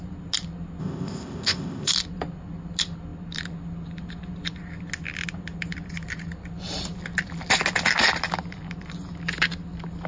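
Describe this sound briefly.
Small plastic resin beads and charms clicking and ticking one at a time as they are dropped and set into a clear plastic compartment case.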